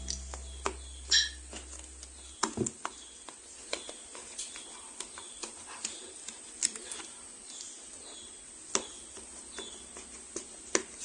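A knife cutting through a sooji cake on a plate: scattered soft clicks and taps as the blade presses through the cake and touches the plate.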